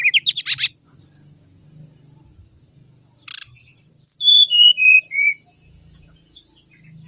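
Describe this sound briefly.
Brown-chested jungle flycatcher singing in short bursts of high, quick, varied notes.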